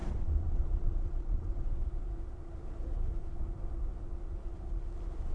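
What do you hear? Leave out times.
Wind buffeting the microphone: a steady low rumble.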